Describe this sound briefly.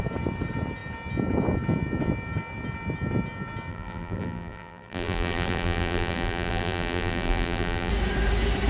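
A freight train's cars rolling away and fading, with steady high ringing tones.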